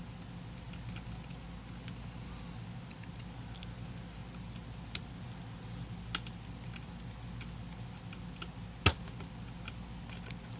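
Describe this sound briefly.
Small, irregular metallic clicks and ticks of a steel pick and tension wrench working the pins of a 7-pin tubular lock.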